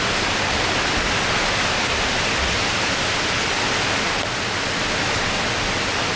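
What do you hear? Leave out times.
Heavy rain from a tropical-storm squall falling steadily on pavement, cars and foliage, with gusting wind.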